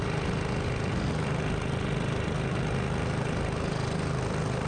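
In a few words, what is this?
racing engine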